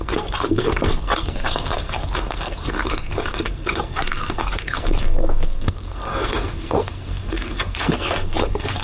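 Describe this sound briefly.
Close-miked eating.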